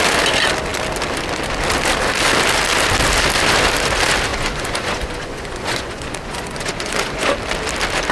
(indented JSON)
{
  "title": "Športni park, Nova Gorica, Slovenija - Ena vrečka vetra in smeti za ob tenisu",
  "date": "2017-06-07 13:03:00",
  "description": "A trash bag having fun with the wind.",
  "latitude": "45.96",
  "longitude": "13.64",
  "altitude": "90",
  "timezone": "Europe/Ljubljana"
}